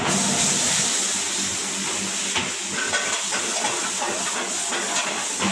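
Onion masala sizzling hard in hot oil and fried garlic in a pan over a gas flame. The hiss jumps up suddenly just after the start, as the masala hits the oil, and then keeps up a steady loud sizzle.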